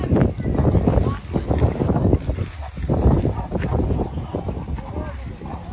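Indistinct talking: voices whose words are not clear, over a steady low rumble of wind on the microphone.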